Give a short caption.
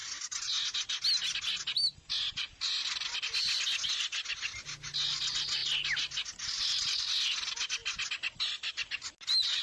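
Recorded calls of a female common iora (sirtu/cipoh) played as a bird lure: dense, rapid chirps and short falling whistles, repeated with only brief gaps.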